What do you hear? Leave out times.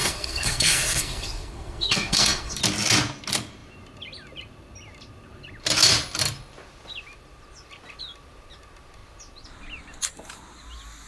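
Manual typewriter.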